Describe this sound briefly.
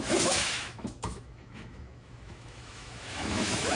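A large cardboard box scraping and rustling as it is turned on a hardwood floor, in three short strokes.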